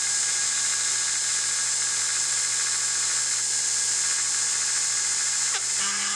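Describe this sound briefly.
Sherline CNC mini lathe running, its spindle motor giving a steady hiss and the stepper motors driving the carriage giving a whine of steady tones.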